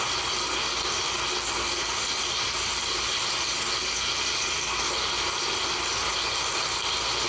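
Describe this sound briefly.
Water running steadily from a tap into a sink, an unbroken hiss and splash.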